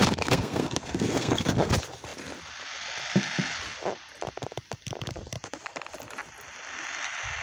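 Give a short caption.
Crackling and clicking from a handheld magnetic pickup microphone.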